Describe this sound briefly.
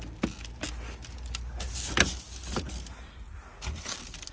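Irregular plastic clicks, taps and knocks as a plastic grille is pushed and worked into a Volkswagen Passat's bumper, its clips being pressed to snap into place, over a low steady rumble.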